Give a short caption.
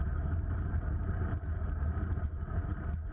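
Steady low rumble of wind and road vibration on a bicycle-mounted GoPro action camera riding along a street, mixed with car traffic alongside.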